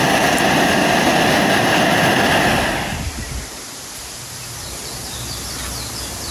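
Liquid boiling hard and sizzling in a black iron frying pan over a campfire: a loud, steady hiss that fades out about three seconds in. After that there is a quiet outdoor background with a few faint bird chirps.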